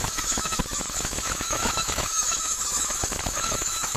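Laser marking machine engraving the steel shank of a rifle barrel: a steady high whine with a dense, fine crackle as the beam throws sparks off the metal.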